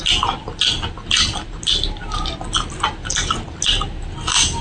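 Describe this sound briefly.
A person chewing and biting grilled chicken close to the microphone: many short, wet mouth clicks and smacks at an uneven pace.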